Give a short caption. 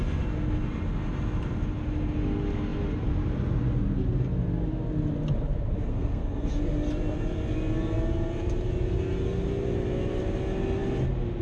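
BMW M3 E46's S54 straight-six at full throttle, heard from inside the cabin on track.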